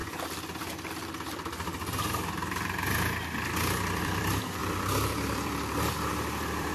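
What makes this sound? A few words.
tractor engine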